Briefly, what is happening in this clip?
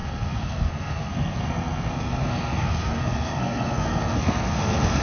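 Tractor engine and a Massey Ferguson 2290 large square baler running while baling straw, growing steadily louder as they come nearer.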